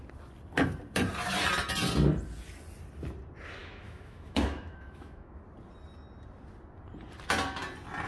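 Three sharp slams or knocks a few seconds apart. The first and last are each followed by a second or so of loud rattling and scraping.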